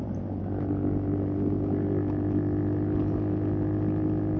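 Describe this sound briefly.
Motorstar Z150 motorcycle engine running steadily under the rider at an easy, slow pace.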